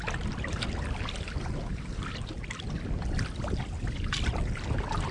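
Wind rumbling on the microphone over open water, with irregular small splashes and lapping of water around a canoe on a rainy, windy lake.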